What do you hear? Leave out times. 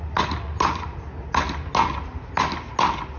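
Beach paddle rackets (ρακέτες) in a fast rally.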